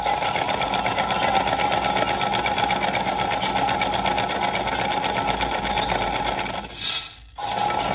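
Several toy washing machines running together: small battery motors whirring with a fast rattle as the plastic drums turn. The whirring drops out for about half a second some six and a half seconds in, then starts again.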